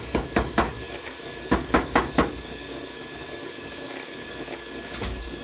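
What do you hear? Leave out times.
A hammer pounding a plastic bag lying on a table, crushing what is inside. The blows come in quick bursts of about five to ten, with a few single blows between, over a steady hiss.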